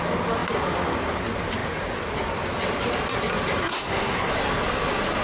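A thin metal backing plate from a laptop's keyboard deck being lifted off and handled: scattered light clicks and clinks of sheet metal against plastic, the sharpest a little before four seconds in as the plate is set down on the bench, over steady background noise.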